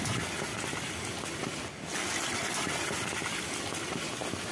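Steady heavy rain, with many close, sharp drops tapping on an umbrella overhead.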